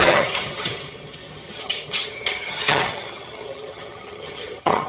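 Knocking on a door: a heavy knock just after the start, another about three seconds in, then a quick run of knocks near the end.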